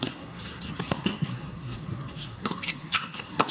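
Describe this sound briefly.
Tennis rally on a hard court.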